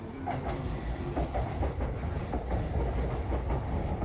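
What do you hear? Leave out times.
An orange-and-green electric commuter train pulling into the platform, passing close by with a heavy low rumble and wheels clattering over the rails.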